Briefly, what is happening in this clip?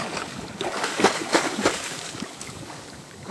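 Doberman splashing hard as it paddles through sea water.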